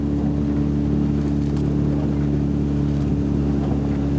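Motorboat outboard engine running at a steady speed, an even low hum.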